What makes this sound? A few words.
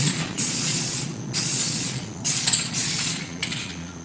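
spray paint can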